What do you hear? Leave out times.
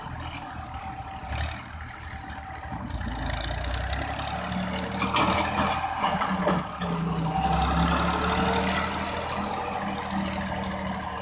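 Massey Ferguson 240 tractor's three-cylinder diesel engine running as it drags a rear blade of sandy soil, its pitch and loudness rising and falling.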